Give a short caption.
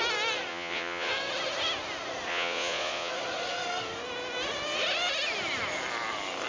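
Several nitro-powered radio-controlled sedan racing cars buzzing at high revs, their small glow-fuel two-stroke engines overlapping, each pitch rising and falling repeatedly as the cars speed up and slow down.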